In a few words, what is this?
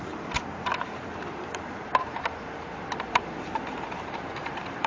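ambient noise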